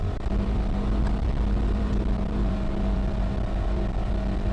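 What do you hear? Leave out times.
Side-by-side UTV engine running as it drives over a rough woods trail, heard from inside the cab: a steady low drone with a held higher tone.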